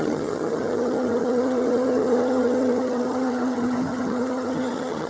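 Distant Stadler FLIRT train approaching: a steady hum with two held tones over a faint, even rushing noise.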